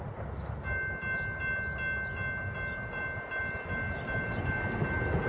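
Diesel locomotive's multi-chime air horn sounding a long, steady chord that begins about a second in, over the low rumble of the approaching train.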